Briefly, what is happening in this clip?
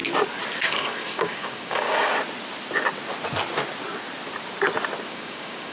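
Scattered light clicks and knocks with faint rustling in a quiet room.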